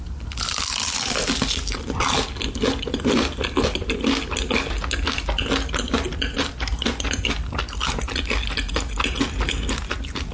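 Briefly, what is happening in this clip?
Close-miked crunching bites and chewing of crispy fried chicken coated in nacho chip crumble.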